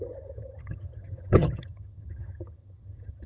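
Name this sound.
water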